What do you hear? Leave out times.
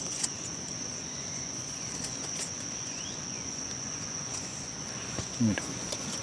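A cricket's steady high-pitched chirring, faint throughout, with scattered soft clicks and rustles from bonsai wire being wound onto the tree's branches.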